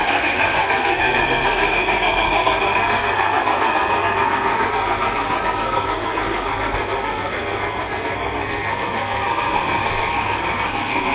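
Märklin model train's electric motor running with a steady whine that drifts gently up and down in pitch.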